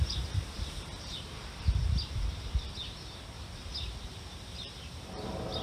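A small bird chirping over and over, short high descending chirps about twice a second, with low rumbles near the start and about two seconds in. Near the end the background changes to a faint steady hum.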